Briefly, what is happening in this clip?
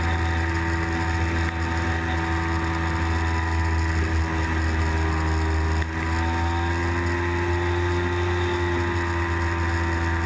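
Engine and propeller of a flex-wing microlight trike running at takeoff power, a loud, steady drone as the trike leaves the ground and climbs.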